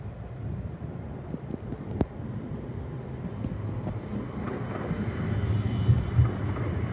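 CAF Urbos 100 tram running on grassed track, approaching and passing close by: a low rumble that grows steadily louder, with a few light clicks and a faint high whine near the end.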